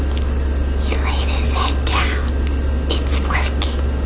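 A woman whispering softly, with no voiced pitch, over a steady low hum.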